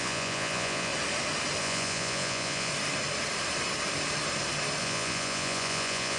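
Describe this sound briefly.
A Boeing 737-800's two CFM56-7B turbofan engines idling steadily after start-up: a high whine over a steady low hum.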